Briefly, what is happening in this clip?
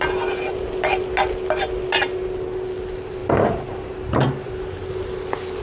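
Chopped leek scraped off a wooden chopping board with a knife into a frying pan of sautéing onion and green pepper: a run of short scrapes and taps.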